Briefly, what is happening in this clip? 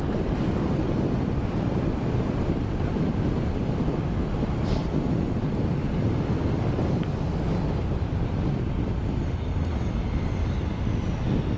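Heavy wind rush on the microphone from riding a KTM 1290 Super Duke R at speed, with the bike's V-twin engine running underneath.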